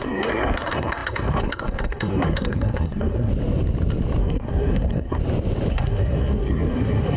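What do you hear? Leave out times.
Loud wind rushing and buffeting on the microphone of a camera mounted on a hang glider during a foot-launched aerotow.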